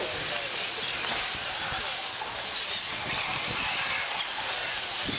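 Several 1/8-scale nitro RC cars' small engines racing around the track, a high-pitched whine rising and falling as they rev and lift off, over a steady hiss.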